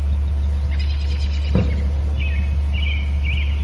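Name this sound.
bird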